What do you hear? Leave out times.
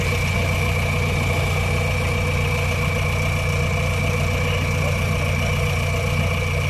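Diesel engine idling steadily, with a thin steady whine above it: a JCB backhoe loader holding its bucket against a tipped dump truck.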